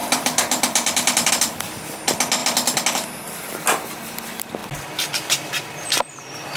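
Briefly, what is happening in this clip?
A cat meows briefly.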